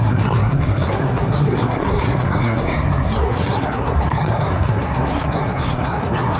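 Outdoor ambience of small birds chirping in many short high calls over a faint, steady low rumble.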